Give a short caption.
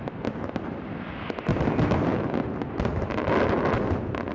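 Aerial firework shells bursting in a rapid series of booms with crackling, several of them loud.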